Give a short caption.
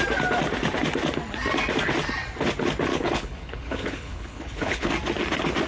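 Tamarind pods and sugar rattling and swishing inside a lidded plastic box, shaken in repeated bouts to coat the fruit evenly with sugar. A rooster crows in the background.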